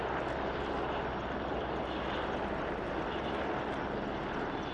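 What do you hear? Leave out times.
Military turbine helicopter flying in a display.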